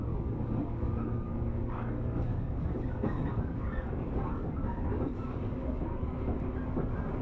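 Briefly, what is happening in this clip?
Running sound of a JR 115 series 1000 subseries electric motor car (MoHa 114).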